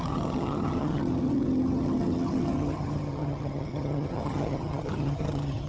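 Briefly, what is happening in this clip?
Yamaha dirt bike engine heard up close, revving up and falling back again and again as the rider works the throttle through the gears.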